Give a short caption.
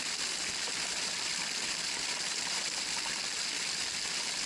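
Small spring cascade splashing over mossy rock into a shallow pool: a loud, steady rushing splash.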